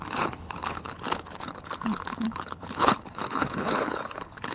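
Plastic bags crinkling and rustling as gloved hands handle a bag of pretzel nuggets among trash bags, with irregular crackles throughout and the loudest crackle a little past the middle.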